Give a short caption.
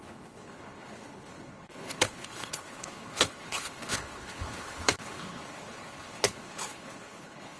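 A blade chopping open a green jelly coconut.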